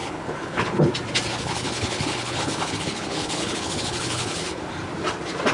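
Cloth rag rubbing over a wooden tabletop as a dark finish is wiped into the grain, a steady soft scratchy swishing. Sharp knocks sound about half a second in and again near the end.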